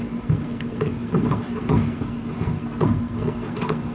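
A steel T-handle socket wrench handled against a model rotary engine: a handful of sharp metal clicks and taps at uneven intervals, the strongest about two and three seconds in, over a faint steady hum.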